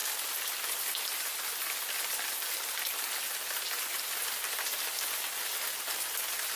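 Steady rain, an even hiss scattered with the fine patter of drops, beginning to fade out near the end.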